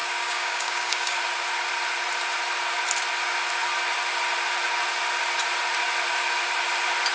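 Steady hum with several fixed tones, like a fan or air conditioner running in the shop. Faint rustles from masking tape being peeled off the car body come about three seconds in and again near the end.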